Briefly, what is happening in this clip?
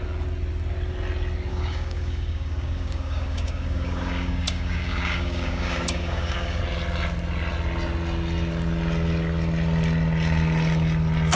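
Ural Gear Up's air-cooled flat-twin engine idling with a steady low pulse.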